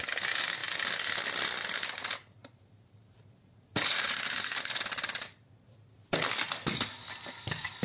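Geared electric motors of two coupled battery-powered Plarail toy locomotives whirring as they drive along plastic track, stopping twice for a second or so. Near the end comes a clatter of plastic knocks as the trains tumble off the raised track onto the rug.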